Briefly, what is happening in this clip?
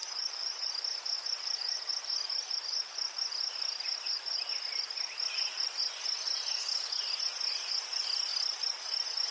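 Crickets chirping: one high-pitched, rapidly pulsing trill that goes on without a break, over fainter, lower chirps of other crickets.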